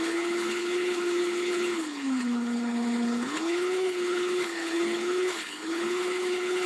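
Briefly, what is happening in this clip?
Vitamix blender with a WildSide jar running at high speed, blending frozen fruit and orange juice into a thick, sorbet-like mix.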